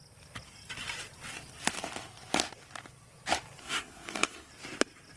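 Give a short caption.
A long-handled spade being pushed into damp soil with a foot on the blade.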